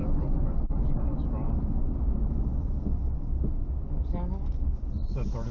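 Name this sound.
car interior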